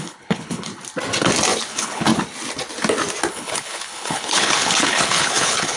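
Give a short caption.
Cardboard parcel box being cut open and unpacked by hand: a knife scraping through the packing tape, the box flaps knocking as they are opened.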